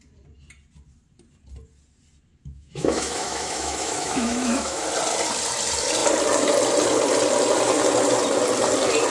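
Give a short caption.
Toilet-tank fill valve with its cap off, gushing water into the tank against a plastic container held over it, after the water supply has been turned back on to flush the valve out.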